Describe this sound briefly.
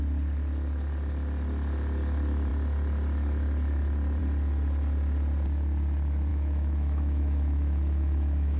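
Small open motorboat's engine running steadily at cruising speed, heard from on board as a loud, even low drone.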